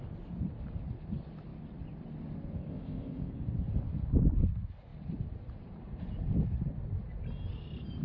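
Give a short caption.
Wind buffeting the microphone in a steady low rumble.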